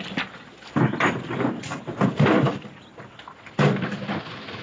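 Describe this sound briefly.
Rocks knocking and clunking as river stones are loaded by hand onto a dump truck's steel bed, many sharp knocks close together. After a cut, a steady rushing noise carries on under a few scattered stone knocks.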